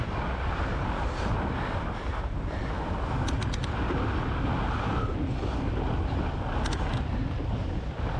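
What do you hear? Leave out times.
Fat bike (2018 Salsa Mukluk Carbon) riding on a groomed snow trail: steady tyre and drivetrain noise with scattered rattles and clicks.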